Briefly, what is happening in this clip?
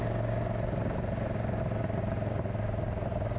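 Suzuki Intruder 1400's V-twin engine running steadily as the motorcycle is ridden along the road, a constant low drone with little change in pitch.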